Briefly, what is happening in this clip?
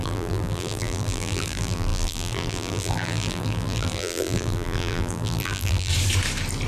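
Close-miked eating of a ripe mango: about five separate bites into the cubed flesh pulled off the skin, with chewing in between.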